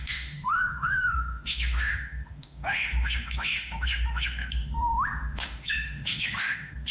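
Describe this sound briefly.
A talking budgerigar chattering in short raspy bursts of rapid clicks, each ending in a brief whistled note that glides up or down.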